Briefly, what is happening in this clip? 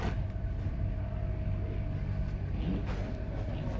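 KTM 250 two-stroke dirt bike engine running at idle, a steady low rumble.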